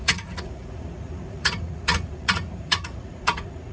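Sharp metal clicks, about eight at irregular half-second intervals, from a long-handled wrench turning a seized bolt at a car's rear wheel hub that has just broken free with penetrating oil.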